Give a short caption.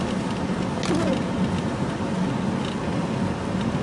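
Steady drone of a car's engine and tyres on a snowy road, heard inside the cabin.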